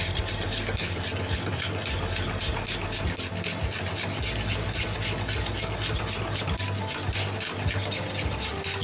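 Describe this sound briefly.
A wire whisk beating egg yolk and oil in a small stainless steel bowl: a rapid, steady scraping of metal wires against the metal bowl. The oil is being beaten in little by little to emulsify it, as for mayonnaise.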